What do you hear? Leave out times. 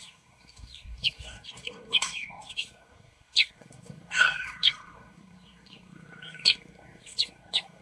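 Black-headed bulbul (kutilang sutra) calling from a cage.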